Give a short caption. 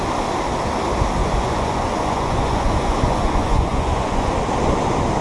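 Whitewater of a mountain river rushing through a rocky rapid, a steady, dense rush of water.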